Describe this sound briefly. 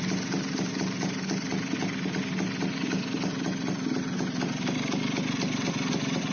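Honda HD3 motorcycle's single-cylinder engine, rebuilt at standard bore, running steadily at idle with an even exhaust beat.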